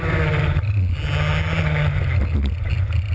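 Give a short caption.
Two-stroke racing kart engine heard onboard, its revs climbing and falling away again and again as the kart is driven through corners, with a few quick short blips of throttle.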